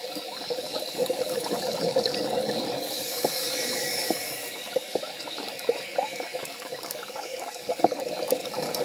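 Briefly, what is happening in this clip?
Scuba diver breathing through a regulator, recorded underwater.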